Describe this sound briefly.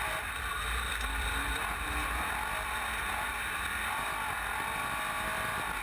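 Wingless dirt-track sprint car engine running hard at racing speed, heard onboard from the car itself.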